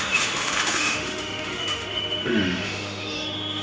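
Canaries in a breeding cage: soft wing flutter and faint chirps, over a low steady hum.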